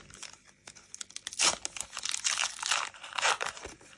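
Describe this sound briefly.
Foil wrapper of a Panini Adrenalyn XL trading-card booster pack being torn open and crinkled.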